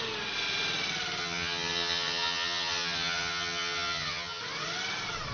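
Cordless drill running a hole saw through acrylic sheet, wetted with water. The motor's whine wavers in pitch, dipping about three-quarters of the way through and picking up again.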